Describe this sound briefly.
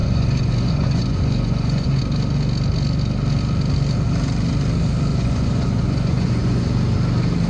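Small engine of an antique-style ride car running steadily at cruising speed, with a constant low hum throughout.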